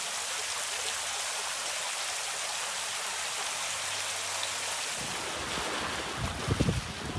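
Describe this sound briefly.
Sea surf washing on the shore as a steady rushing hiss.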